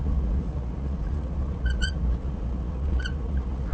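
Marker squeaking on a glass lightboard while an equation is written: two quick, high squeaks about two seconds in and a third a little over a second later, over faint room hum.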